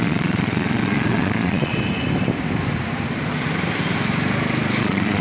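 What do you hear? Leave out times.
Small engine running steadily under the camera as it rides through traffic, its low hum wavering with the throttle, over general street traffic.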